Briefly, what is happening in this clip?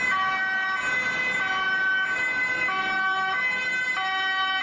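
Two-tone (hi-lo) sirens of several Dutch emergency vehicles sounding at once and overlapping out of step.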